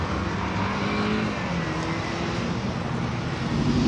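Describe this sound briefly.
A motor vehicle accelerating through the gears.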